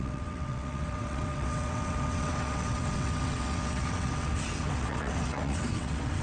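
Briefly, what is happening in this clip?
Case CX130D long-reach excavator's diesel engine running under load with a steady hydraulic whine as the boom and bucket work.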